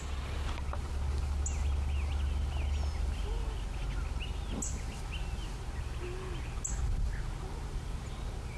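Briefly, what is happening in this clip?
Outdoor ambience.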